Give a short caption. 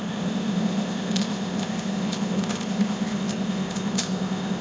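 A person eating honey garlic chicken by hand: chewing and mouth sounds with scattered short, sharp clicks, over a steady low hum.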